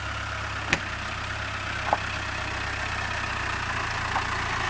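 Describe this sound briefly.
Land Rover Discovery's 200Tdi four-cylinder turbodiesel running at low, steady revs as it crawls closer, growing steadily louder.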